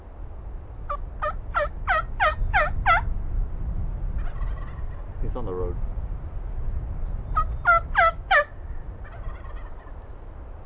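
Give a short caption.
Turkey yelping.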